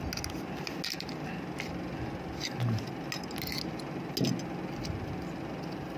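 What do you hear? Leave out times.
Scattered small clicks and clacks of plastic and metal as a dismantled phone charger's plastic case and circuit board are handled and pulled apart.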